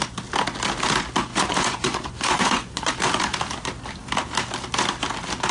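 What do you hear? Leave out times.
Large 18 cm stickerless 3x3 puzzle cube being turned by hand: the plastic layers click and clack rapidly and irregularly as they rotate and snap into place.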